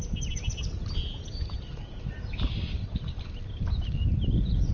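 Small birds chirping and calling in quick short notes, with wind rumbling on the microphone underneath.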